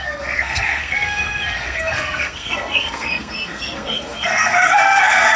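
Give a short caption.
Chickens clucking.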